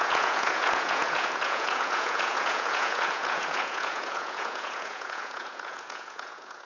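Audience applauding at the close of a talk: a dense patter of many hands clapping, loudest at first and dying away over the last few seconds.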